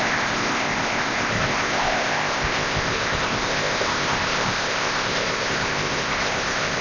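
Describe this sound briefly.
Water from an artificial rock waterfall fountain pouring over three stone ledges into its basin: a steady, even splashing rush.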